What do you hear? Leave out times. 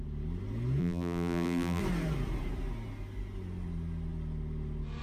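McLaren MP4-12C's twin-turbo V8 idling just after starting.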